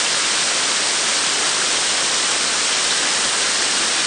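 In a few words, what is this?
waterfall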